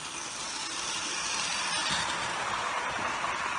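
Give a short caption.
Hornby OO-gauge model trains running past on the track: a steady whirring of the electric motors and wheels.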